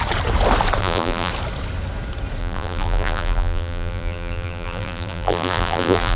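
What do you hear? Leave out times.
Hooked catfish splashing and thrashing at the water's surface in short bursts.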